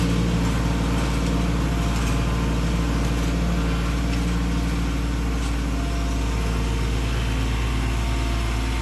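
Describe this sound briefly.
Compact tractor engine running steadily.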